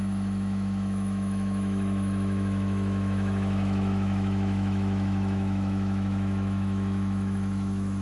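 Ditch Witch FX60 vacuum excavator's Cummins diesel engine, freshly started, running at a steady speed with a faint regular throb of about two to three beats a second.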